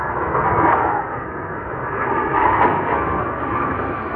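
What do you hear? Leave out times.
Formation of Northrop F-5E Tiger II fighter jets flying past, the noise of their turbojet engines swelling and ebbing in waves.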